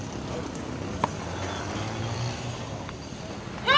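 Outdoor background ambience: a steady low noise bed with a few faint clicks and knocks, one sharper about a second in. A sustained pitched note, sung or played, starts just at the end.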